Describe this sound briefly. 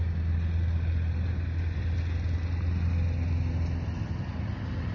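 Steady low hum with an even hiss over it, unchanging throughout, like a distant engine or machine running.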